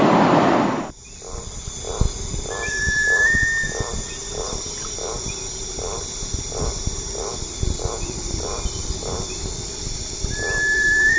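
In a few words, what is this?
rapids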